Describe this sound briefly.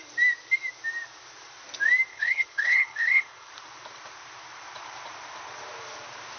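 A person whistling to call standard poodle puppies: four short level notes.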